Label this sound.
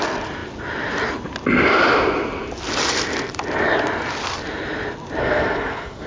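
footsteps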